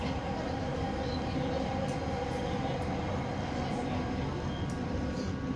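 Inside the carriage of a Bombardier Innovia Metro 300 light-rail train running at speed on elevated track: a steady rumble of wheels on rail with a few held humming tones and scattered faint clicks.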